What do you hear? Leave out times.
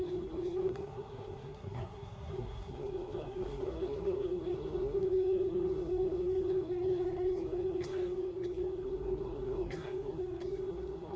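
DFW Skylink automated people-mover train running at speed on its guideway, heard from inside the car.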